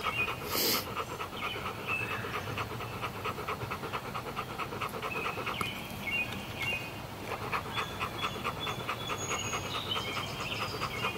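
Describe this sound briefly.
Black Labrador retriever panting rapidly and steadily with its mouth open, winded from chasing a tennis ball.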